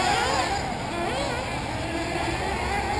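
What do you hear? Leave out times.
Several 1/8-scale nitro RC buggies racing together, their small glow engines making an overlapping whine that keeps rising and falling as they rev and back off.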